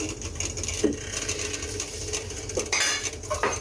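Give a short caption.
A spatula scraping, pushing and knocking against a nonstick frying pan in irregular strokes as an omelette is turned and folded, over a steady sizzle of frying egg.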